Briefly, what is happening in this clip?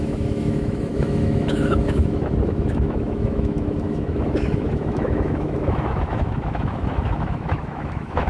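Motorboat engine throttling up.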